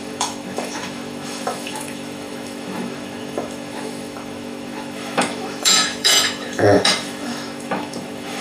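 A metal spoon clinking sharply against a ceramic plate twice about five and a half seconds in, with a few faint taps of a spoon earlier on, over a low steady hum.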